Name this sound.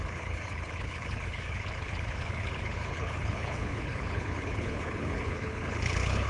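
tractor engine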